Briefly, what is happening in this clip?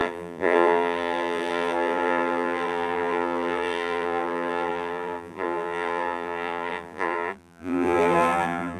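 Can-Am Renegade ATV's V-twin engine revving up and down over and over under throttle.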